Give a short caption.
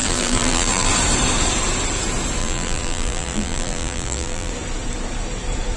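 MAN city bus driving past close by.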